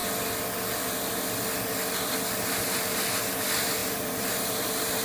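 Airbrush spraying a coat of paint: a steady hiss of air and paint mist. Beneath it is the steady hum of the workbench fans.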